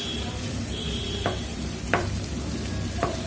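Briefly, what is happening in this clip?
Broiler chicken pieces in thick masala frying with a steady low sizzle in a granite-coated pan while a wooden spoon stirs them, with a few light knocks of the spoon against the pan.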